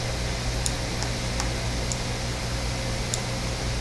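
A few faint computer mouse clicks, irregularly spaced, over a steady low hum.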